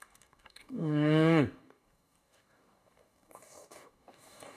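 A person eating lets out one drawn-out, hummed 'mmm' of enjoyment about a second in, its pitch dropping at the end. Faint chewing follows.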